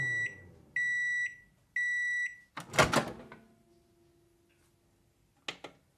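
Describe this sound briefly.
Microwave oven running with a steady hum that winds down as it stops.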